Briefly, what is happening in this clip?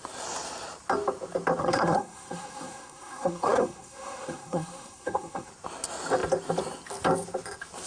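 Intermittent metal clinks, knocks and rattles as a portable stump grinder's steel leg and its fittings are handled, fitted and adjusted.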